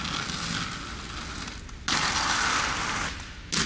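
Inline skate wheels rolling and scraping over stone paving, with a louder scrape starting suddenly about two seconds in and one sharp clack near the end, the loudest sound.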